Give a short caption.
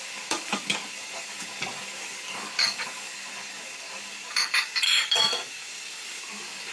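Glass canning jars, a metal ladle and a canning funnel clinking and knocking together as hot jelly is ladled into the jars.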